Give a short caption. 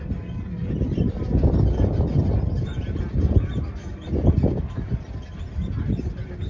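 Open-air tram running along a paved path, its running noise mixed with wind buffeting the microphone in gusts.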